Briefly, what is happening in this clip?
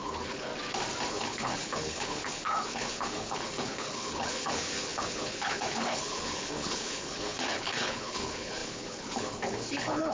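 Crumbled mince sizzling in a nonstick frying pan while a wooden spatula stirs it, with a steady frying hiss and many short scrapes and clacks of the spatula against the pan.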